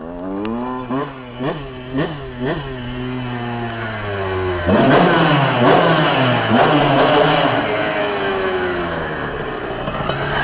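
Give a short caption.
Kawasaki KX65 dirt bike's small two-stroke single-cylinder engine revving. It gives a string of quick blips.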